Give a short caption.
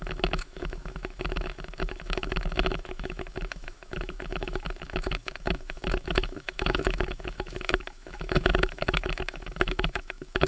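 Dryland mushing rig rolling fast over a rough dirt forest track, heard from a helmet camera: a continuous irregular rattle and clatter of wheels and frame over the bumps, over a low rumble and a steady faint hum.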